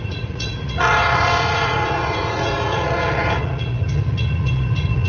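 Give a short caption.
Horn of an approaching train sounding a series of separate blasts.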